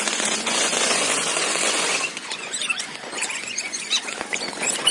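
Ground fountain firework spraying sparks: a dense hiss for about two seconds, then quieter, scattered crackling.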